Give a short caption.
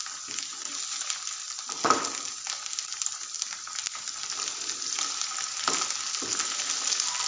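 Sarson ka saag sizzling in hot desi ghee with fried garlic and ginger in a non-stick frying pan, stirred with a spatula.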